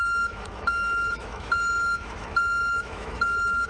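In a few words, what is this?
reverse alarm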